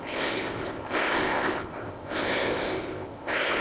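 A woman's breathing under exertion during a leg-raise exercise: about four noisy breaths, roughly one a second, with no voice.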